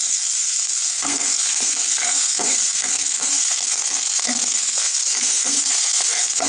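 Chopped onion sizzling in hot vegetable oil in a kadai. From about a second in, a spatula scrapes and stirs through it in repeated short strokes.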